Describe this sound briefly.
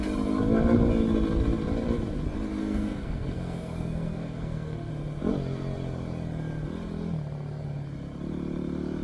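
Yamaha WR250R's single-cylinder four-stroke engine running under changing throttle, its pitch rising and falling with speed.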